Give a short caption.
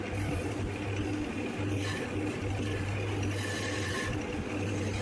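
Wood lathe running with a steady motor hum while a tool scrapes against the spinning wooden workpiece, the rasping growing louder in several separate passes.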